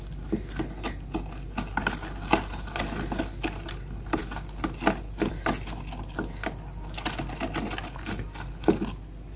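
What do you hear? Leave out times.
Budgerigar chicks and hen shifting about in a wooden nest box: faint, irregular light clicks and scratches of claws and beaks on the wood and wood shavings, coming in small clusters.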